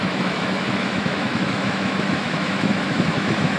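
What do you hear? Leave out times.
Holmes fan heater running on its cool-air fan setting: a steady rush of air with a low, even motor hum, nice and quiet.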